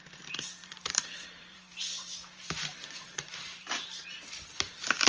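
Cardboard shipping box being handled: scattered light taps, scrapes and rustles of cardboard, with a few louder sharp knocks near the end.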